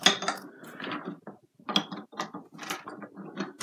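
Wooden Lincoln Logs toy pieces being handled and fitted together on a wooden tabletop: a faint, irregular run of light clicks and knocks.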